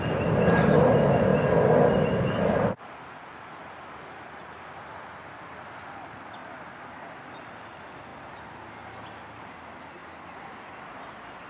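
Qantas twin-engine jet airliner passing low overhead, a loud rumble of engine noise that cuts off suddenly about two and a half seconds in. After that, a quiet steady outdoor background with a few faint bird chirps.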